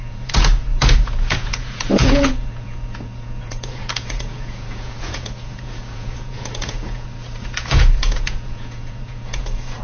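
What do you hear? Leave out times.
Irregular keystrokes on a computer keyboard, scattered taps with a few louder ones, over a faint steady low hum.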